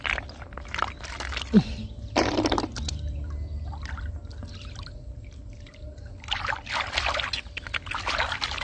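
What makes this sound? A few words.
water splashing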